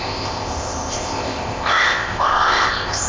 Maintenon, France - Crows war
This is the second time I put a recorder in this wood. As it's private, nobody is going here. Crows and jackdaws live on an elevated tree. Every evening, quite early, these birds talk about their day. I put a recorder, hidden, on an abandoned trunk. There's less cars than yesterday as everybody is sleeping after the too fat Christmas repast. It was the quite only and last chance to record the birds. Unfortunately, a long painful plane... This is the crows war, every early evening in winter it's like that. There's no other moment as this in daylight times, groups are dislocated in the fields, essentially to find food.